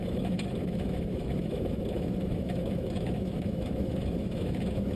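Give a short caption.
Steam locomotive S 33-037, a 2-10-0 of the German class 52 type, running along the line, heard from beside its wheels: a steady loud rumble of wheels and running gear on the rails.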